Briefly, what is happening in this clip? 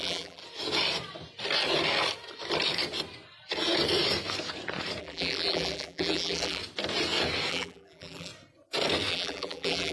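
Thick freezer frost being scraped off inside a freezer: fast, repeated rasping, crunching strokes in long runs.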